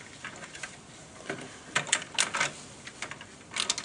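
Plastic beehive frame being pulled apart into its two halves, the plastic clicking and snapping: a cluster of sharp clicks about two seconds in and another just before the end.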